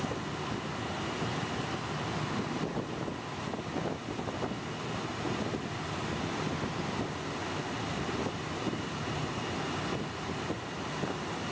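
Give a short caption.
Steady loud rush of air over a glider in flight, an even noise that does not let up.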